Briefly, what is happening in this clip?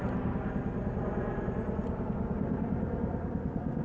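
Tandem-rotor helicopter flying past overhead, its rotors beating in a fast, even rhythm that slowly fades as it flies away.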